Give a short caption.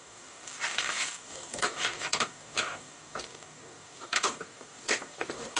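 Scattered sharp metallic clicks and short rattles from a hand-held tube bender being fitted to and worked on a brake hard line.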